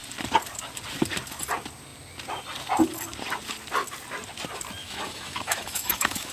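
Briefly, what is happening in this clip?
Two dogs play-wrestling.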